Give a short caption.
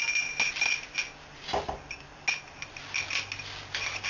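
Spanner and steel bolts on a Bitzer V4 semi-hermetic compressor's motor end cover clinking as the bolts are worked loose and backed out, in irregular clusters of sharp metallic clicks with a brief ring.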